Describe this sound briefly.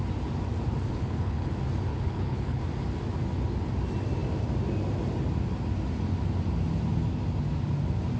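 Diesel-hauled passenger train standing at the platform with its engines running.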